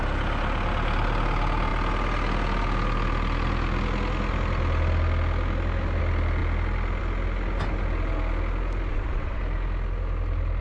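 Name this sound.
tractor engine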